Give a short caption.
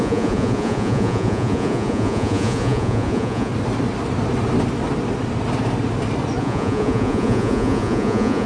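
Steady drone of a BharatBenz truck's diesel engine and road noise inside the moving cab.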